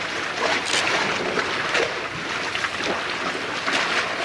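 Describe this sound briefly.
Small waves lapping and trickling against the shore: a steady wash of water noise broken by many short, irregular splashes.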